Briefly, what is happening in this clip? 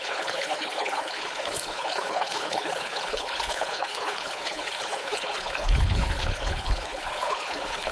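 Shallow stream running over stones: a faint, steady rush of flowing water.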